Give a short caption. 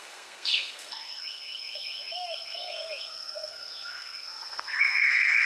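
Birds calling in short, separate chirps with a few falling notes.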